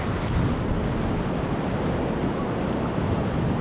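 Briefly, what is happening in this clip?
Whitewater river current rushing steadily and loudly, an even wash of water noise with no break.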